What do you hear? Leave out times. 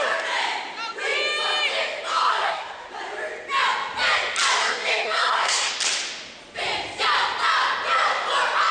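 Cheerleading squad shouting a cheer in unison, long drawn-out words broken by sharp claps and stomps, with the crowd cheering.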